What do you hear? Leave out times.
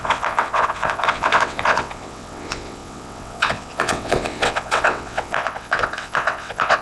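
Quick runs of small sharp clicks and taps from a hand screwdriver and loose parts being worked inside a hoverboard's plastic shell.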